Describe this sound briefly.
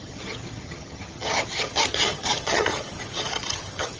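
Small craft scissors snipping through cardstock, making tiny angle cuts. The snips are faint and scattered.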